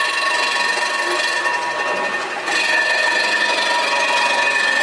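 Bridgeport milling machine with an end mill cutting an aluminum transmission bell housing in shallow passes: a steady, high-pitched cutting whine with several held tones over a hiss. It goes slightly quieter for about a second near the middle.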